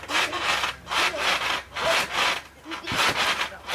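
Backyard trampoline being bounced on: the mat and springs give a rasping stretch with each bounce, repeating about twice a second.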